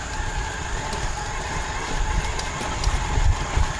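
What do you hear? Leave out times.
Mountain bike riding over rough trail.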